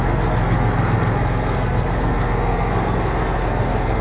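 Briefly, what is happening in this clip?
Diesel semi-truck engine running at a raised idle just after a cold start, warming up in freezing weather, heard from inside the cab.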